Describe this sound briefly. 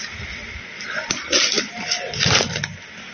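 Footsteps pushing through dry undergrowth.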